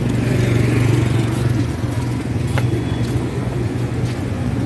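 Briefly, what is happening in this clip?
Street traffic with motorbike engines running, a steady low hum.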